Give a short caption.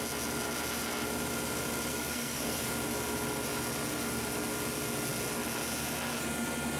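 AC TIG (heliarc) welding arc on aluminum, a steady buzzing hiss with a constant hum from the welding setup underneath.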